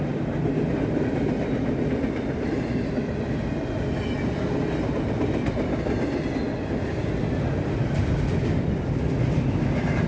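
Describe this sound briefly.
Freight train of empty intermodal well cars rolling past at steady speed: a continuous rumble and clatter of steel wheels on the rails, with faint high-pitched wheel squeals now and then.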